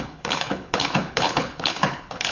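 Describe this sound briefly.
Hand ratchet clicking in quick runs of strokes, tightening bolts up into a car's rear bumper.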